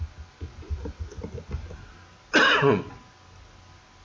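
Muffled keyboard typing, a quick irregular run of low thuds, then about two and a half seconds in a single loud cough, the loudest sound here.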